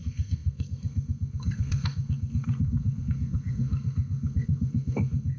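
Small boat engine running slowly, a steady, even low pulsing of about ten beats a second, with a few faint clicks over it.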